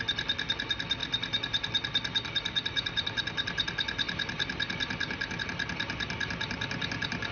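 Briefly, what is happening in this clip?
Lathe turning a spinning steel plate.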